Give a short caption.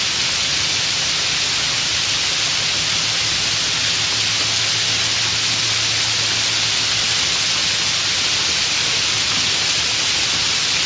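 Steady, even hiss with a faint low hum underneath, unchanging throughout.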